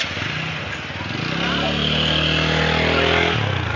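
A motorcycle engine passing close by, growing louder from about one and a half seconds in and cutting off abruptly near the end.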